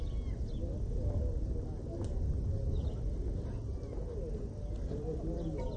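Outdoor ambience: distant, indistinct voices over a steady low rumble, with a few short high chirps and one sharp click about one and a half seconds in.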